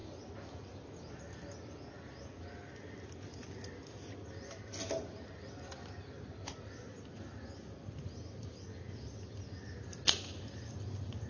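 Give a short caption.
Small scattered clicks and taps of a screwdriver and plastic plug parts as wires are screwed into the terminals of a 16 A plug.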